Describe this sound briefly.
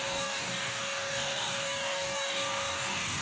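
BISSELL Crosswave wet/dry vacuum-mop running, a steady motor whine over a rushing hiss, as it is pushed across a tile floor sucking up a spill of raw egg and shells.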